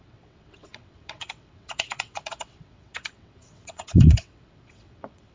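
Computer keyboard typing in quick bursts of keystrokes, with a heavier low thump among the last keys about four seconds in.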